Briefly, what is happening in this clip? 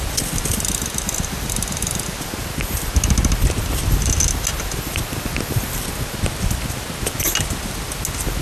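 Light metallic clicks and rattles from handling parts at a wood lathe.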